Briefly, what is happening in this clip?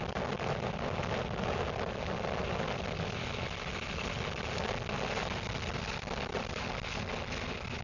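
Electric-locomotive-hauled regional train of double-deck coaches pulling slowly out of a station, a steady rolling noise, with wind buffeting the microphone throughout.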